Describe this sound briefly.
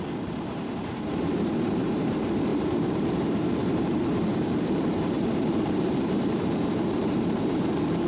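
Boeing 737 jet engines heard from inside the cabin by the wing.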